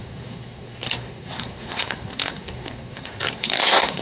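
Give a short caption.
Foil trading-card booster packs crinkling as they are handled and torn open.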